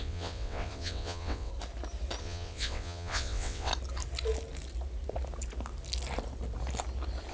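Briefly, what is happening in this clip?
Close-miked chewing and biting of a person eating rice, egg omelette and fried vegetables by hand.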